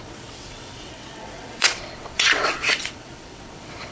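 Hands handling a new smartphone: one sharp click a little under two seconds in, then about half a second later a short crackle of several quick clicks.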